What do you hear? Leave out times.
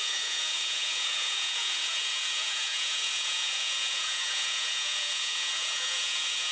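Small metal lathe running steadily with a high whine, its chuck spinning and the cutting tool working a small brass disc.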